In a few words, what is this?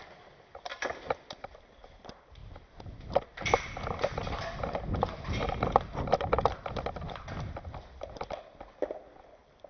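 airsoft gun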